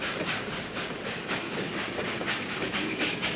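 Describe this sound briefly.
Train running by.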